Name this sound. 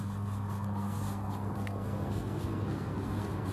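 vehicle engine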